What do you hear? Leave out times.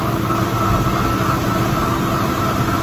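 Old manual lathe running at a steady speed: a steady whine over a hum from its motor and gearing, without break or change.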